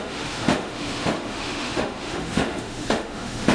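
Metal loaf pan knocked against a towel-covered block, six sharp knocks spaced about half a second apart with a short pause in the middle, over a steady background hiss.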